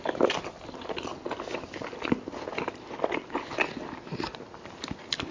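Close-miked biting and chewing of a club gyros sandwich, with many short, irregular crunches and mouth clicks.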